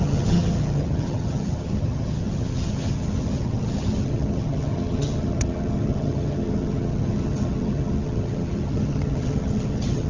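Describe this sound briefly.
Metro train running, heard from on board.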